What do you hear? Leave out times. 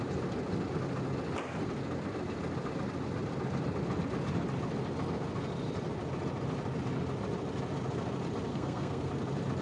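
Truck-mounted borewell winch running steadily: its belt-driven open gear train turns a large reel of pipe, giving a continuous machine noise.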